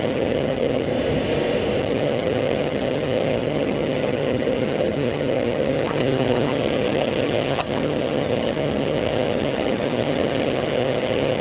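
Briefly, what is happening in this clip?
Steady rush of air streaming over a glider's canopy in flight, heard from inside the cockpit.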